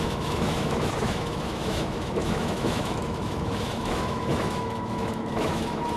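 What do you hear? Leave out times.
Interior of an Alexander Dennis Enviro400 bus on the move: steady engine hum with a thin whine over it, road noise and constant small rattles from the cabin fittings.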